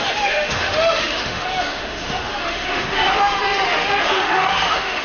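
A basketball being dribbled and players' sneakers squeaking on the hardwood court, over the chatter of a gym crowd. The squeaks come as many short, separate chirps.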